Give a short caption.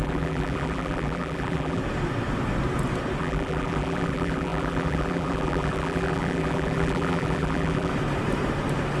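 Steady road noise inside a car cruising on a highway: a constant low engine hum under the rumble of tyres on asphalt.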